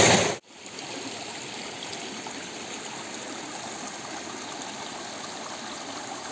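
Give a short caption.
Water rushing over rock ledges and through small rapids, a steady rush.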